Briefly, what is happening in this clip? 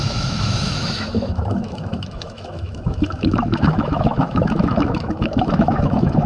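Scuba diver breathing through a regulator underwater.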